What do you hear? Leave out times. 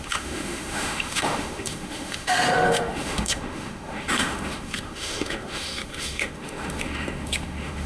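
Close-up chewing and biting of raw fruit pieces in rujak sauce, with wet mouth sounds and small scattered clicks of a metal spoon and fork against an earthenware bowl.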